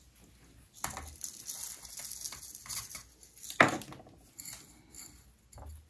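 Gritty succulent substrate being poured and pressed in around a jade plant's root ball in a pot, with dry rustling and crunching. There is a sharp knock about three and a half seconds in.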